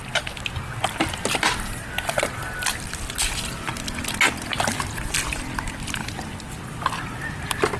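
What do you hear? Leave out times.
A rooster crowing faintly a few times over a quiet outdoor background, with scattered sharp clicks and knocks from people moving through mud.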